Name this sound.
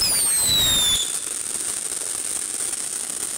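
fireworks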